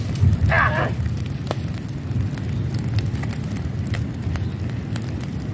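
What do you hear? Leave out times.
Grass fire burning: a steady low rush with many small crackles.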